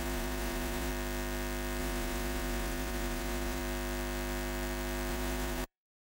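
Electrical hum of a neon sign: a steady, low, buzzing drone that cuts off suddenly about six seconds in.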